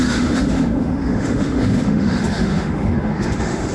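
Low, steady rumble of distant road traffic.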